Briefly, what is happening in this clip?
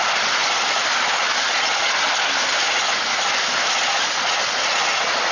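Electric-hauled freight trains passing at speed on electrified main line.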